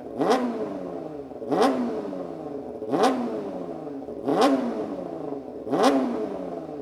Silverstone Circuit, Towcester, UK - day of champions 2013 ... pit lane walkabout ...
day of champions 2013 ... silverstone ... pit lane walkabout ... rode lavaliers clipped to hat to ls 11 ...